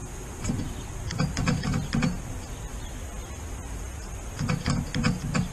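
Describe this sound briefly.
Red-bellied woodpecker pecking at suet in a wire-cage feeder.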